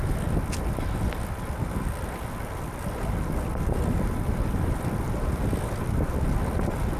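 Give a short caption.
Wind buffeting the camera microphone while riding a recumbent racing trike on a wet road: a steady, uneven low rumble, with a few faint ticks.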